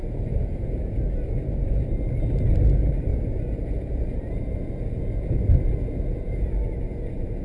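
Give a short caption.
Car-interior driving noise picked up by a windscreen dashcam: a steady low rumble of engine and tyres on asphalt, with a few brief bumps along the way.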